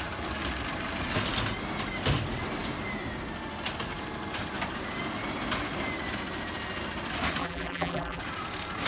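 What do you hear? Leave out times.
Natural-gas Peterbilt automated side-loader garbage truck working at the curb: the engine revs up and down to drive the hydraulic arm, with a whine from the hydraulics and sharp knocks as carts are grabbed and dumped.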